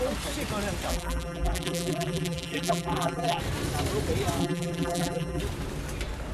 Mott St, New York, NY, USA - A drum being pushed through the streets of Chinatown, Year of the Dog
I'm walking next to a group of performers carrying a Chinese drum and a dragon costume through the streets of Chinatown, NY.
The sounds are coming from the wheels of the drum being pushed.
This group is going to Mott Street to perform and bless the local businesses.
Chinatown, NYC
Zoom H6
16 February 2018